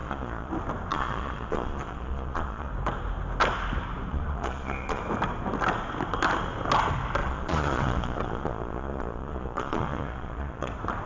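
Inline hockey play: irregular sharp knocks and clacks of sticks and puck striking the boards, the goal and the goalie's gear, with the loudest hit about three quarters of the way through, over a steady low hum.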